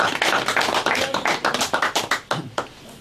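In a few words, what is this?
applause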